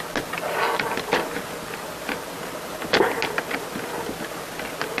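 Light clicks and ticks of fingers handling the plastic frame of an HP Envy 4-1115dx laptop lid along its edge, where the old adhesive strip lies. There is one sharp click about half a second in and two more about three seconds in.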